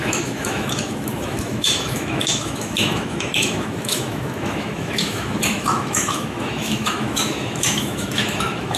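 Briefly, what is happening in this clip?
Eating by hand: fingers squishing and mixing parotta soaked in chicken gravy on a steel plate, with chewing. A scatter of short wet clicks and smacks.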